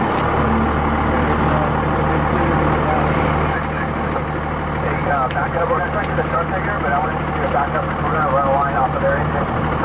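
Fire engine running steadily with a low hum, with indistinct voices talking over it from about halfway through; the sound cuts out just before the end.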